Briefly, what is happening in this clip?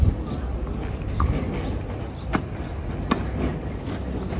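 Tennis ball being struck by rackets and bouncing on the court during a rally: a handful of sharp, spaced pops.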